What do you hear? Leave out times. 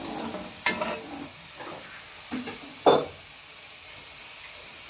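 Mathri dough pieces deep-frying in hot oil in a metal kadhai: a steady sizzle.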